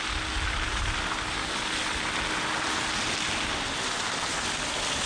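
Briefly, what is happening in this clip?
A Honda CR-V driving slowly up on a slushy road, with quiet engine rumble and wet tyre hiss.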